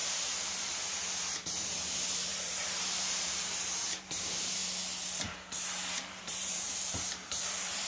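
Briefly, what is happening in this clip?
Carpet-cleaning extraction wand spraying hot water into the carpet and sucking it back up.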